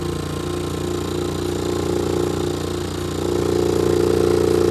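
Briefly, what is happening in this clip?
Fi BTL 'UFO' 18-inch subwoofer driven in free air by a signal generator's low test tone of about 25 to 30 Hz, the cone pumping with a steady droning hum.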